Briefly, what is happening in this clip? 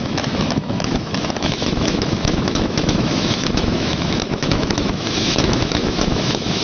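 Firecrackers packed into a burning Ravana effigy going off in a dense, unbroken barrage: many sharp bangs over continuous crackling.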